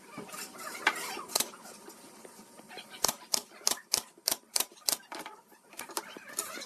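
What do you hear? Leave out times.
Pneumatic nail gun firing brads into thin pine strips.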